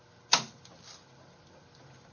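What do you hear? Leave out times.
Sharp clicks from the steering-column switches of a 1968 AMC AMX worked by hand, as the turn signal and hazard flasher controls are tested on battery power.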